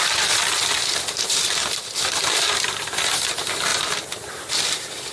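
A thin sheet of paper rustling and crinkling as it is lifted off a flattened cardboard box and handled, in uneven rustles that die away near the end.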